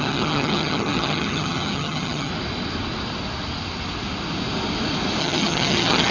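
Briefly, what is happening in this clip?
Boeing 747-8 freighter landing, the jet noise of its four GEnx turbofans.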